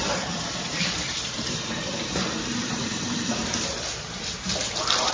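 Pull-down kitchen faucet coming on suddenly and running steadily into a stainless steel sink.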